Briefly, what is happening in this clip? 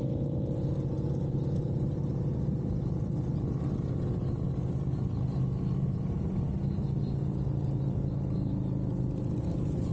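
Harley-Davidson V-twin motorcycle engine running steadily under way, with road and wind noise.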